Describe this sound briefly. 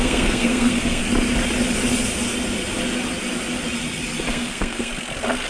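Mountain bike rolling down a rough dirt and rock trail: tyres running over the ground, the bike rattling, with sharp knocks over bumps and a steady low buzz throughout.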